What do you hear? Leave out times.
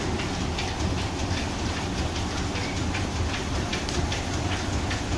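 Blacksmith's forge fire burning hard, a steady low rumble with frequent sharp crackles and pops.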